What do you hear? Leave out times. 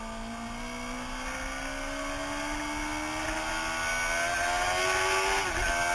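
Suzuki sportbike engine heard from on board at track speed, with rushing wind over the microphone.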